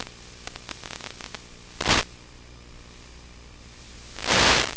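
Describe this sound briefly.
Radio static from an analog FPV video link: sudden bursts of hiss and crackle, several short ones.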